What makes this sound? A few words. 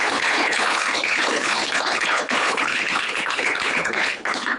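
applause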